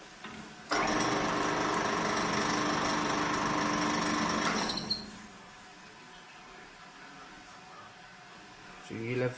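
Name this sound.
bending machine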